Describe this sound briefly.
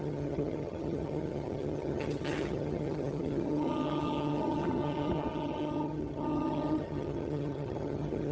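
Moving train heard from on board the coach: steady rolling rumble with occasional sharp clicks of wheels over rail joints.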